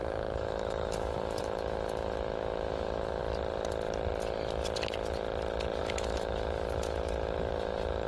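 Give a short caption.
Steady motor hum with several even tones, over light clicks and rattles of fishing tackle being handled.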